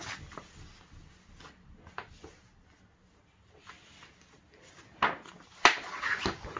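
Folded paper poster rustling as it is handled and folded back up, with sharp paper crackles about five and six seconds in.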